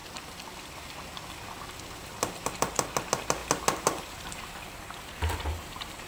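Fish in yellow broth simmering in a wok, with a quick run of about ten light clicks as a plastic cutting board and spatula are knocked against the wok to tip in chopped spring onions, then a single soft thump near the end.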